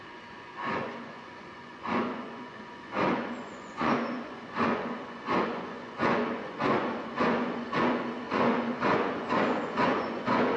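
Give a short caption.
BR Standard Class 4 4-6-0 steam locomotive 75069, a two-cylinder engine, working away with its exhaust beats.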